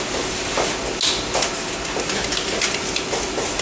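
Dry-erase marker writing on a whiteboard: faint scattered ticks and short strokes, with one sharp click about half a second in, over a faint steady hum.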